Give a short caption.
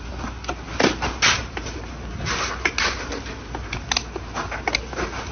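Cordless drill-driver driving screws into a plastic surface-mount switch box.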